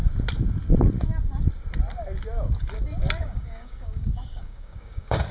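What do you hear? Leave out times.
Handgun fire on a practical-shooting stage.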